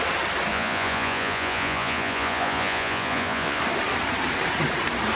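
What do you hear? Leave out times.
Steady rush of a cave stream running over rocks.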